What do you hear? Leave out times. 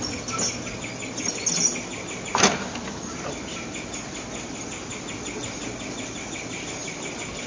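Guinea pig chirping.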